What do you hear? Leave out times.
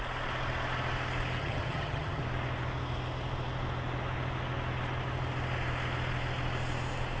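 Semi-truck diesel engine idling close by: a steady, unbroken low rumble with a noisy hiss above it.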